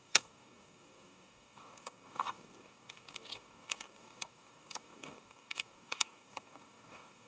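A single shot from an FX Impact MKII .22 PCP air rifle, one sharp crack about half a second in. It is followed by a run of small metallic clicks and clatters as the rifle's action is worked by hand.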